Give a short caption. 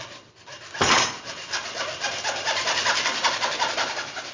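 Hacksaw cutting through a white PVC pipe.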